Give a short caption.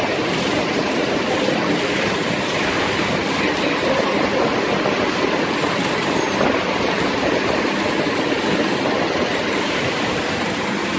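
Steady background noise of rumble and hiss with no distinct events, holding an even level throughout.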